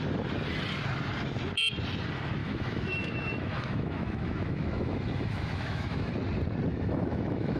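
Small motorcycle running at riding speed, its engine and road noise heard steadily from the rider's seat. A short sharp sound stands out about one and a half seconds in.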